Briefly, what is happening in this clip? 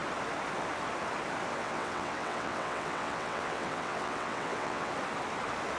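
Chehalis River floodwater rushing over a road and fields, a steady, even rush of moving water.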